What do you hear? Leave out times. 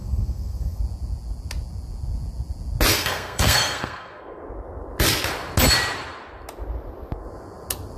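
Suppressed AR-15 carbine.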